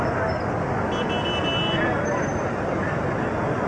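Dense, steady babble of a large street crowd, many voices talking at once, mixed with traffic noise. A brief high-pitched tone sounds about a second in and lasts about a second.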